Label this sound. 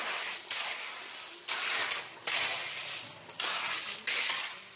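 hoe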